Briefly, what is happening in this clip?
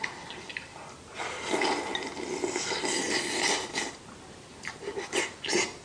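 Miso soup slurped from a small bowl held to the mouth.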